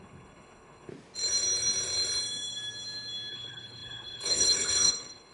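A phone ringing: two rings, the first starting about a second in and trailing off, the second shorter, near the end.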